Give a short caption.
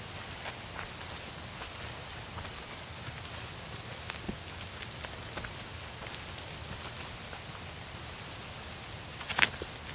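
Crickets chirping, a faint, high, evenly pulsing chirp that keeps on steadily.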